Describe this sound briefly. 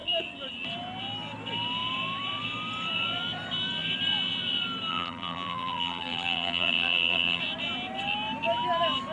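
A vehicle siren wailing, rising and falling slowly through about two full cycles, over a crowd's voices, a high shrill din and the rumble of vehicles moving in convoy.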